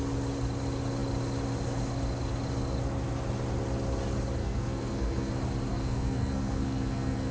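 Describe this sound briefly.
Diesel locomotive engine running, a steady low drone whose tones drift slowly in pitch.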